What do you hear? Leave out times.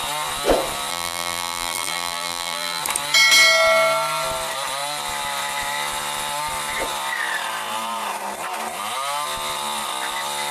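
Two-stroke gasoline chainsaw running steadily, finishing a lengthwise rip cut through a mahogany plank.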